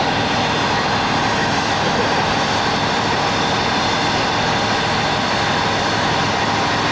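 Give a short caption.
Natural gas escaping under pressure from a ruptured gas main.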